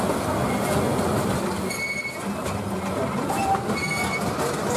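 Miniature park railway train running, with its carriages rattling and wheels clattering on the track. Two short high squeals come about two seconds in and again near four seconds.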